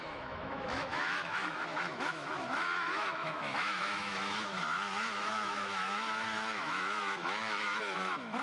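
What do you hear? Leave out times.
Off-road motorcycle engines revving hard on a steep hill climb, pitch rising and falling again and again as the throttle is worked.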